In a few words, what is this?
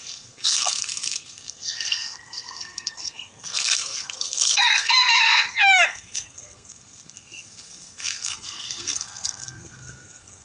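rooster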